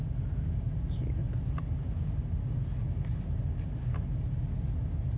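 Trading cards handled in the hands, giving a few light, scattered clicks and taps of card edges, over a steady low rumble.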